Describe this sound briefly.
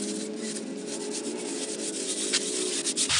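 Sanding: continuous rough rubbing of an abrasive over a surface.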